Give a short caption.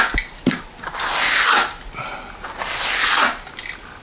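Steel finishing trowel scraping across a packed bed of deck mud (sand-cement mortar) in repeated strokes, smoothing the shower floor to a finish.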